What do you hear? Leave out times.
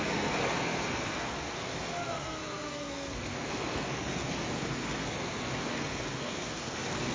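Heavy tropical rain pouring down steadily, with water running off a roof edge.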